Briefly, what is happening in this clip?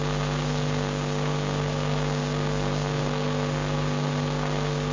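A steady low hum made of several fixed tones, with no change in pitch or level.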